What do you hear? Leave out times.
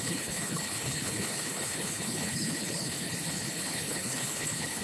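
Steady outdoor ambience: insects droning at a few steady high pitches over an even rushing hiss.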